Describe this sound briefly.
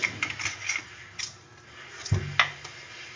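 Hard objects clinking and clattering as they are handled, in quick irregular runs of sharp knocks with short pauses between.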